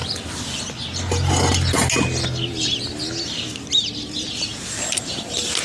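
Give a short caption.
Loose metal parts of a stripped-down Briggs & Stratton mower engine being jiggled by hand.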